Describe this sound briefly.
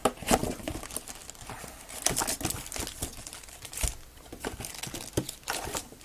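Trading-card packaging being handled: a Panini Select baseball card box and its pack wrappers crinkling and crackling in the hands, with louder bursts of crinkling and tearing.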